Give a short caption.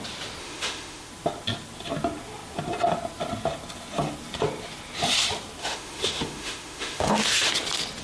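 Green painter's tape being pulled off the roll and stretched across a walnut miter joint, in a series of short ripping rasps.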